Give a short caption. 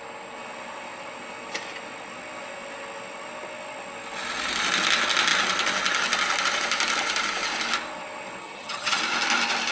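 Wood lathe running with a steady hum while a hand-held half-inch twist drill bit is fed into a spinning end-grain blank.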